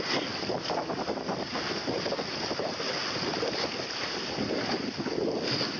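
Wind buffeting the microphone over the rush of choppy water, from aboard a moving boat, with a steady high hiss.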